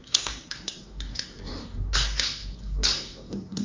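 Camera rig parts being handled and fitted together: a string of sharp clicks and clacks, the loudest about two to three seconds in, with dull low bumps beneath them.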